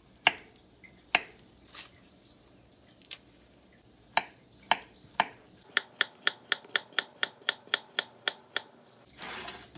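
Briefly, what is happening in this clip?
Knife slicing peeled bananas on a wooden cutting board.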